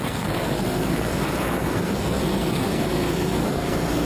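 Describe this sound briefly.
Go-kart running flat out around an indoor track, heard from onboard: a steady loud drive note that rises and falls in pitch as the kart brakes and accelerates through the corners, with wind rushing over the microphone.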